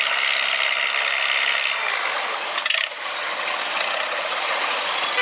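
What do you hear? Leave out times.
Antique farm tractor engine running hard under full load while pulling a sled, a loud, dense, steady sound.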